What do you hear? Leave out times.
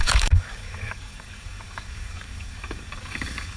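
Water sloshing and trickling inside the flooded hull of a leaking kayak as its hatch is opened.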